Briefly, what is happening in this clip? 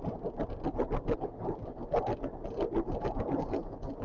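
JR West 521 series electric train running, heard from on board: a steady rumble with a motor hum, and frequent clicks and knocks from the wheels on the track.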